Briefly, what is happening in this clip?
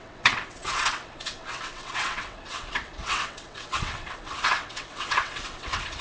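Crushed Flamin' Hot Cheetos crumbs crackling and rustling in a bowl as an avocado slice is pressed and turned in them for its coating.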